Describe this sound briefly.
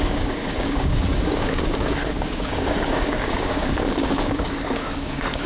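Mountain bike riding fast down a dirt singletrack, heard from a camera on the bike: a steady rumble of tyres on dirt, with the bike rattling and clicking over bumps.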